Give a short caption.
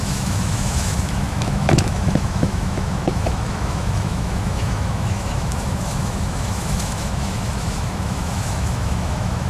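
A person blowing long breaths into a broom sedge tinder bundle to bring a char ember to flame, over a steady low rumble.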